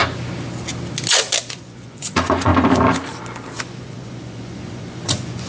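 Masking tape being pulled off the roll and torn, then pressed onto paper: several short tearing rasps and light clicks and rustles, the longest rasp about half a second in.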